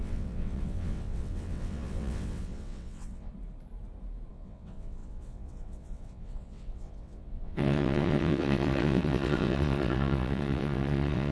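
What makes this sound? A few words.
train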